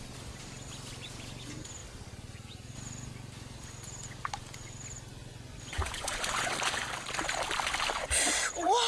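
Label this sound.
water splashing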